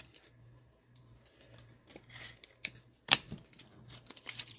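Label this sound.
card pack wrapper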